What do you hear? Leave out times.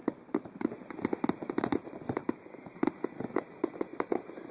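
Aerial fireworks bursting and crackling in rapid, overlapping bangs and pops.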